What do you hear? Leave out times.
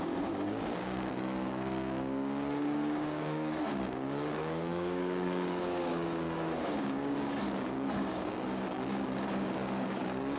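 Polaris Indy 500 snowmobile's two-stroke engine under way.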